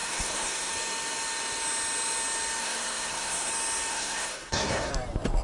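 A Black+Decker 16V handheld cordless vacuum runs with a steady high whine while sucking dust out of a pleated HV battery fan filter. A little under four and a half seconds in it switches off and its whine drops away, followed by rustling and a few clicks as it is handled.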